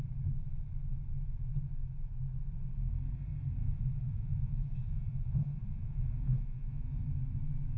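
Steady low rumble of a car driving slowly in city traffic, with engine and tyre noise. Two short sharp clicks or knocks come about five and a half and six and a half seconds in.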